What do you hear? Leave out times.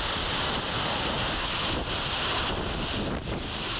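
Steady roar of Gitgit waterfall, a very strong, heavy flow of falling water, with wind buffeting the microphone underneath.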